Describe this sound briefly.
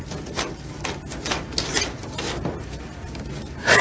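Paper banknotes rustled and flicked through by hand, a quick irregular series of crisp paper snaps and rustles.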